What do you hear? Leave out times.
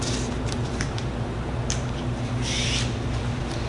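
A label strip being pressed and smoothed by hand onto a steel anvil face: a handful of short, soft crinkles and rubs, over a steady low hum.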